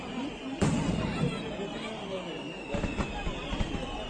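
Aerial firework shells bursting: one sharp bang about a second in, then several smaller pops near the end.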